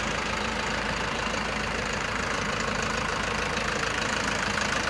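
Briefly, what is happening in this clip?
Mahindra 8560 Turbo tractor's turbodiesel engine idling steadily.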